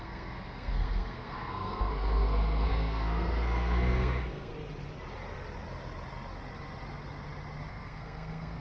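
Intercity coach's diesel engine passing close by with a deep rumble, loudest from about one and a half to four seconds in, then fading into a steady hum of bus engines further off.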